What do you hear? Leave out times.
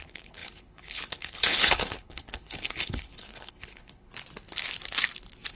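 Stacks of trading cards being handled, shuffled and set down on a table mat.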